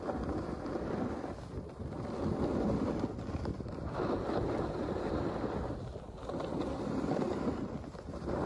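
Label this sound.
snow scraping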